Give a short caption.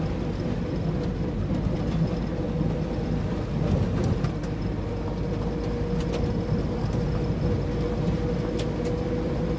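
1965 Land Rover Series IIa driving steadily along a gravel road, heard from inside the cab: a constant low engine and drivetrain rumble with tyre noise, and a few brief clicks and rattles.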